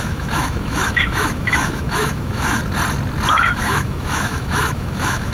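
Small hobby RC servos whirring in short strokes, about three a second, as their arms sweep back and forth on the receivers' commands, a sign that the radio link is still holding.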